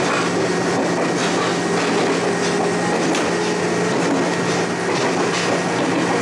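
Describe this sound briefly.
Electric local train of the Ryutetsu Nagareyama Line running along the track, a steady running hum with occasional clacks as the wheels pass over rail joints.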